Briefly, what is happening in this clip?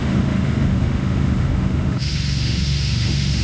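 Engine of a motorized outrigger banka boat running steadily under way, with water rushing past the hull.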